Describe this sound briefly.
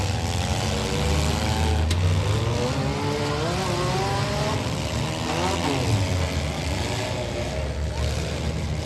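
Several compact-car engines revving at once, their pitches rising and falling over one another as the cars push and ram, with a metallic bang of a collision now and then.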